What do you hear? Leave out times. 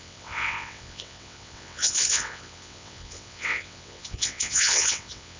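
Small knife cutting through a shallot held in the hand, making short crisp cuts in three brief clusters.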